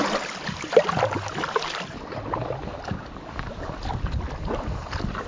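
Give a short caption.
Wind and choppy lake water rushing and splashing along a canoe's hull as it is paddled through waves, with wind buffeting the microphone and the water noise rising and falling in repeated surges.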